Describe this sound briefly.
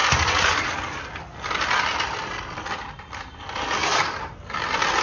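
Toy remote-control car's small electric motor and plastic gears whirring as its wheels roll on concrete. It comes in spurts.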